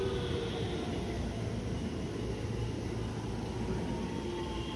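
JR West electric multiple-unit train running past a station platform. Steady wheel-on-rail rumble with a faint motor whine.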